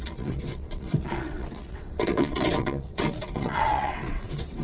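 Hand tubing cutter being turned around a copper water pipe to cut out a split section, the metal clicking and scraping irregularly, with a denser cluster of clicks about two seconds in.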